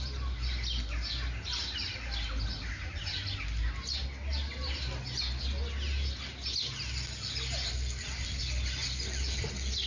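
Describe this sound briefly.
Many small birds chirping, with quick short calls following one another, over a steady low rumble.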